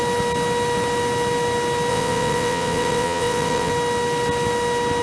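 A faint, steady, even hum or tone with a few higher overtones, over light hiss. The jointer's own sound has been taken out and is not heard.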